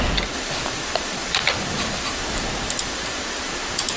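A few faint, scattered computer-mouse clicks over a low steady hiss.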